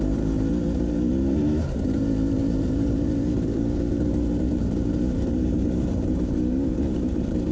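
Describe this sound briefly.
Enduro dirt bike engine running while being ridden, its pitch repeatedly climbing and dropping with the throttle.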